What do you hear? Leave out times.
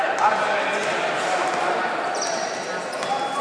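Indoor basketball game in a gym: the ball bouncing as players dribble, sneakers squeaking on the court, and players and spectators calling out, all echoing in the hall.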